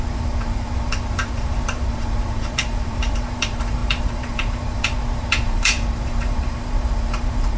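Small screwdriver and screws clicking against the metal mounting bracket of a 2.5-inch Samsung SSD as the screws are driven in by hand: about a dozen light, irregular clicks, one sharper click a little before six seconds in.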